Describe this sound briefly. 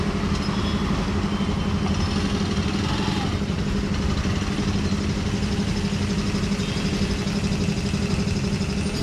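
Hero XPulse 200's single-cylinder engine idling steadily close by, with an even, unchanging hum.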